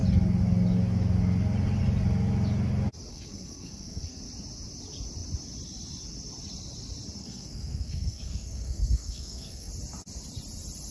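A steady machine hum with several held low tones stops abruptly about three seconds in. After it, faint high insect chirring with a few soft knocks.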